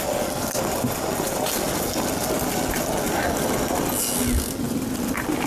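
Riese and Muller Superdelite Mountain e-bike rolling down a leaf-covered dirt trail: faint tyre noise with scattered light clicks and rattles from the bike, and a brief hiss about three and a half seconds in.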